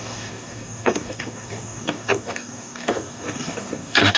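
Scattered light clicks and taps of a small adjustable wrench and bolts being worked on the coop's panels as the nuts are fitted. A short, loud burst of noise comes just before the end.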